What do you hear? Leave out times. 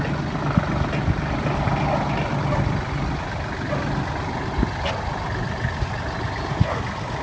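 Tractor engine running steadily under load as its front loader raises a tilting wind-turbine tower.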